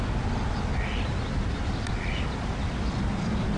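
Airbus A320-214's CFM56-5B turbofan engines at takeoff thrust on the takeoff roll, a steady distant low rumble. Faint bird chirps come twice, and there is a sharp click a little after one and a half seconds in.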